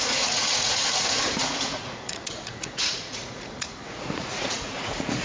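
Rustling handling noise for about two seconds, then four sharp metal clicks as a new spark plug is fitted into a magnetic spark plug socket.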